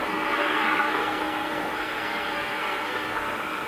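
Boeing 767-200ER airliner's twin jet engines running steadily on the runway: a broad rush with a held whine. It is loudest about a second in, then eases slightly.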